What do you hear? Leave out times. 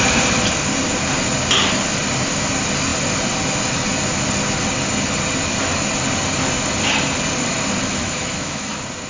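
Steady background hum and hiss of a room with a high, thin whine in it, like a fan or air conditioning running.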